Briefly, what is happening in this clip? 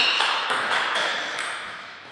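Table tennis ball rallying: quick, sharp ticks as the celluloid-type ball strikes the paddles and bounces on the table.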